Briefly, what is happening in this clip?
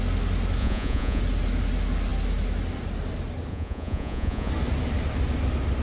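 G8 diesel locomotive's engine running as it moves its train off along the platform.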